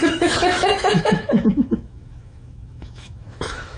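A person laughing in a quick run of short bursts for about two seconds, the bursts dropping lower towards the end. Then it goes fairly quiet, with a short noisy burst just before the end.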